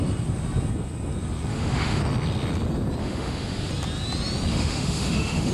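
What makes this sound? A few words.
RC helicopter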